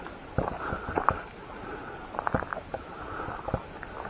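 Near quiet, broken by a few faint, scattered clicks and light rustles.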